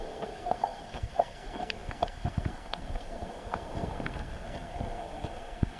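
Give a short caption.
Muffled underwater ambience picked up by a submerged camera: a steady dull hum and low rumble, with frequent small clicks and knocks throughout.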